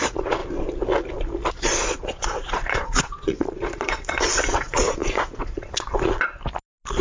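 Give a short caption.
Close-miked eating sounds of a person biting and chewing cooked lobster meat: a dense, irregular run of crunchy clicks and crackles.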